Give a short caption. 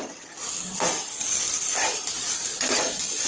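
Steel spoon stirring and mashing boiled potato filling in a non-stick pan: soft scraping and squishing broken by sharp taps of the spoon against the pan.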